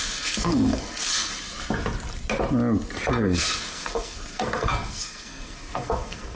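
A spoon stirring and scraping through a pot of meat sauce with tomatoes over high heat, with a light sizzle and a few knocks of the spoon against the pot.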